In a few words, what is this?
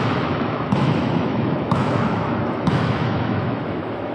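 basketball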